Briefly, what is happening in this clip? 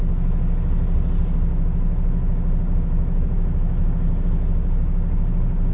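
MAN truck's diesel engine and road noise running steadily at cruising speed, a deep continuous rumble.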